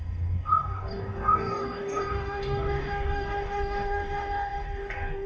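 A long horn blast, a steady chord of several tones held for about five seconds, starting about half a second in over a low rumble.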